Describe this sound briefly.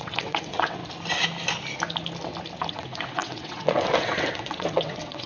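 Chicken korma gravy with potatoes simmering in a kadai, bubbling with many small, irregular pops.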